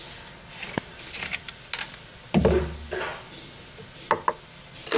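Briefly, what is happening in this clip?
Scattered light metallic clicks and knocks.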